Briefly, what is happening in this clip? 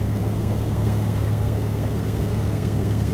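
Boat's engine running steadily under way with the rush of water along the hull: a loud, unchanging drone over a hiss of churning wake.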